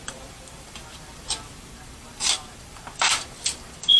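Scattered sharp clicks and scrapes of a knife and fork working seafood in an aluminium foil pan, ending in a brief high squeak.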